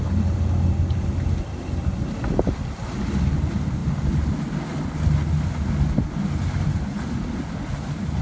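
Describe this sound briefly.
Twin Mercury outboard engines running at low speed under joystick control, churning the water with their propellers as the boat is walked sideways.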